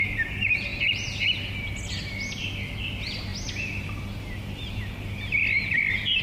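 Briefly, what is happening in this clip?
Small birds chirping, several bouts of quick, high chirps with short pauses between, over a faint steady low hum.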